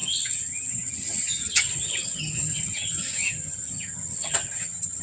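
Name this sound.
cat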